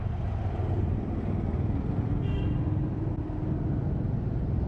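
Scooter ride through city traffic: a steady low rumble of the scooter's small engine mixed with wind buffeting on the microphone and the surrounding traffic. A brief high-pitched beep sounds about halfway through.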